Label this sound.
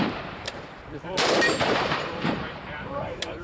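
rifle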